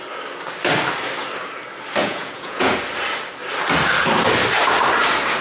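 Boxing gloves smacking during sparring: a few single punches land, then a quick run of blows and scuffling from about three and a half seconds in.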